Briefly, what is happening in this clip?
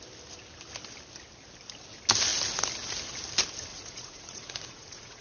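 A thin branch being worked with a knife.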